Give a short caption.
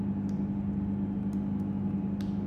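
A steady low electrical hum from a household appliance, with scattered faint sharp clicks of an African grey parrot's beak cracking and husking seeds.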